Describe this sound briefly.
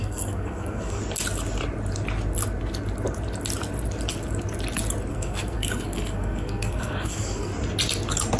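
Close-miked chewing of grilled chicken and fries, a run of wet mouth clicks and smacks.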